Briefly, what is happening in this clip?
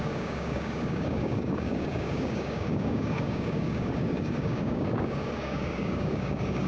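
Diesel engine of a JCB tracked excavator running close by as it works its bucket through piles of rubbish, with wind on the microphone.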